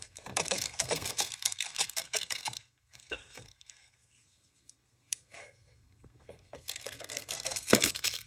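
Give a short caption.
A cat rummaging in a clear plastic candy box and the packaging around it: crinkling and rustling in several bouts, with a couple of sharp knocks.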